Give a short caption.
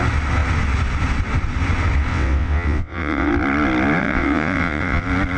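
Kawasaki KX250F four-stroke single-cylinder motocross engine, ridden hard: the revs climb and drop again and again as the throttle opens and closes through the gears, with a few brief cuts in the sound. Wind buffets the microphone throughout.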